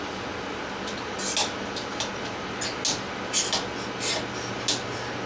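Toggle switches on an IBM System/360 Model 65 console panel being flipped by hand, a series of sharp clicks at irregular intervals, as data is set on the switches.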